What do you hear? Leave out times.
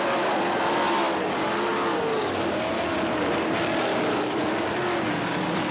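A pack of winged sprint cars racing, several V8 engines running at once, their pitches rising and falling as the cars lift and get back on the throttle through the turns. The sound is loud and continuous.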